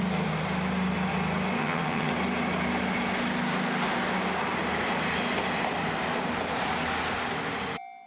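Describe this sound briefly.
KiHa 30 diesel railcar's DMH17 diesel engine idling at the platform with a steady low rumble.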